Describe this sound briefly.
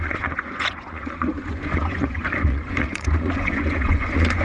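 Water rushing and splashing against a surfboard-mounted action camera as the board rides through a wave, with wind buffeting the microphone. The rush dips briefly a couple of times.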